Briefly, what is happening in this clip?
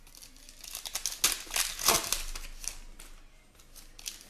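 Basketball trading card pack wrappers being torn open and crinkled by hand.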